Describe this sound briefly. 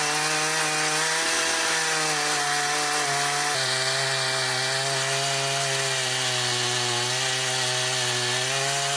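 Gasoline chainsaw running at full throttle as it cuts into a large tree trunk.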